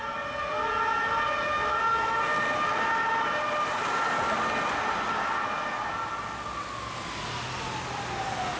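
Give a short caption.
Emergency vehicle sirens in succession. It opens with a fast warbling yelp.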